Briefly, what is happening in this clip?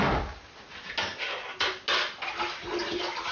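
Kitchen clatter from handling utensils and cupboards.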